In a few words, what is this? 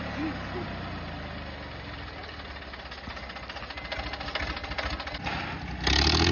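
tractor engine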